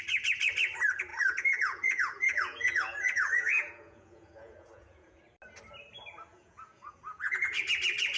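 Caged black-throated laughingthrush (poksai hitam) singing loudly: a fast run of whistled notes, many sliding downward, for about four and a half seconds. A pause with a few soft notes follows, then a second run starts about seven seconds in.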